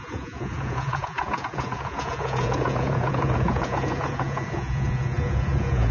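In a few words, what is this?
construction machine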